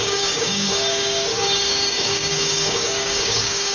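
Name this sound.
CNC router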